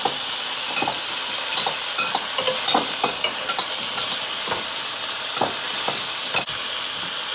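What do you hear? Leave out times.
Thin-sliced steak sizzling in a square frying pan while a spatula stirs it, with small scrapes and taps against the pan.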